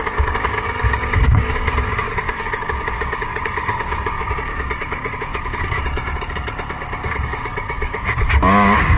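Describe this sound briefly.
Motocross bike engine revving up and falling back again and again while being ridden hard.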